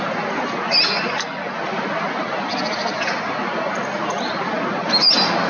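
Bird calls over a steady background rush that cuts in just after the start: a short harsh call about a second in, a sharp click just after it, and a louder harsh call near the end, with faint high chirps in between.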